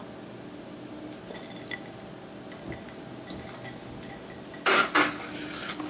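A drinking glass set down on a hard surface: a sharp clink about five seconds in, a second knock just after, and a faint ring fading away.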